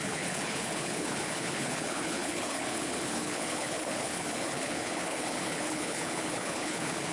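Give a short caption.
Garden hose spraying a steady stream of water onto a vinyl projection screen.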